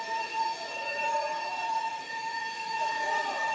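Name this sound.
siren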